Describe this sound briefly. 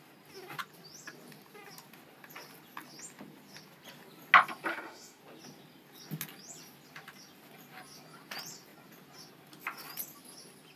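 Small birds chirping repeatedly in the background, with a few sharp clicks and knocks from handling and taking apart the plastic housing of a DeWalt angle grinder.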